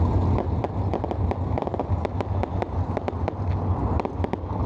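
An aerial fireworks display: a rapid, irregular string of sharp pops and bangs, several a second, over a steady low rumble.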